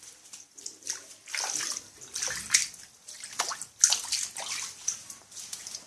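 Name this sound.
water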